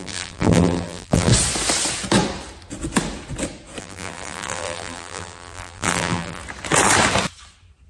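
Plastic wrapping and cardboard packaging crackling, rustling and being torn off a new car A/C condenser, with several sharp thumps as the wrapped part is handled and set down. It stops about seven and a half seconds in.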